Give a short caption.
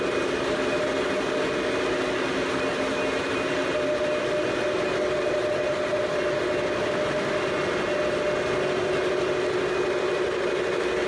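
Steady machine noise: an even hiss with several held tones that do not change.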